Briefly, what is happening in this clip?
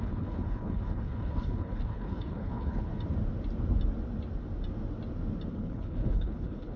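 Car cruising on a highway, heard from inside the cabin: steady tyre and road rumble with engine noise.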